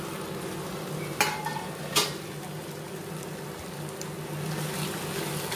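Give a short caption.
Fried crab pieces sizzling in a pan of spiced onion-tomato masala as they are stirred with a wooden spatula. The sizzle is steady, with a few sharp knocks of the spatula against the pan at irregular times.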